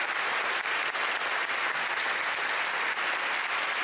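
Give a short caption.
Loud, steady applause from a church audience and robed choir, with a few short cheers rising over the clapping.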